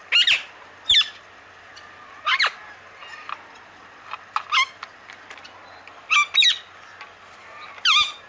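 Parakeets squawking: about nine short, harsh calls, mostly in pairs, every second or two.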